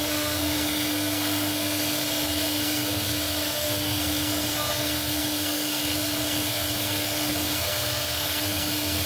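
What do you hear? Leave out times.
CNC router spindle running steadily as its bit carves a relief pattern into a wooden door panel: a steady whine with one strong unchanging tone and a hiss over it.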